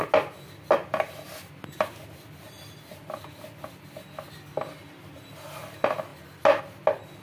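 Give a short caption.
Wooden rolling pin working poori dough on a wooden rolling board, with irregular clacks and knocks as the pin bumps and rocks the board.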